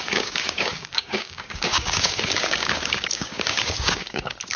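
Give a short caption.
Close-miked biting and chewing of Takis rolled corn tortilla chips: a dense run of irregular, crisp crunches throughout.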